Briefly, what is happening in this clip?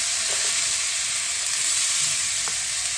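Water poured into a hot pan of rice fried in oil with tomato and onion, hissing and sizzling loudly as it hits the hot oil.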